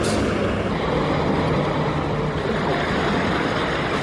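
Small waves lapping and washing onto a shoreline, a steady surf noise with no sharp events.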